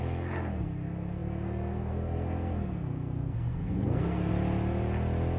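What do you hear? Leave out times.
Dodge Charger R/T's Hemi V8 accelerating through the gears.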